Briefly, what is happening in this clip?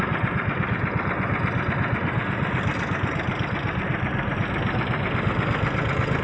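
Motorized outrigger boat's engine running steadily, heard from on board the boat, with a fast, even pulsing throb.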